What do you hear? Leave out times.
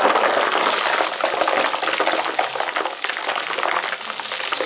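Liquid bubbling at the boil, a steady crackling and popping hiss.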